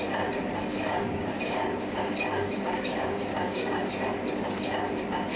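Tip of a fine-liner drawing pen ticking and scratching on paper in quick short strokes, about two or three ticks a second, over a faint steady hum.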